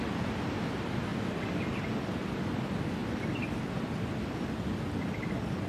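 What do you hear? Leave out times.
Steady wash of distant surf, a low, even rush without breaks, with a few faint, brief high chirps.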